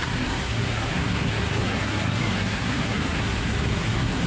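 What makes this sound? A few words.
ambient noise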